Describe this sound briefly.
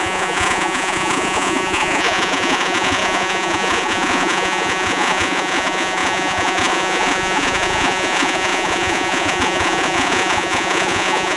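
Forage chaff cutter with a six-blade rotor, driven by a 6.5 hp petrol engine, running at speed while corn stalks are fed in and chopped. The engine and the cutting make a loud, steady mechanical din.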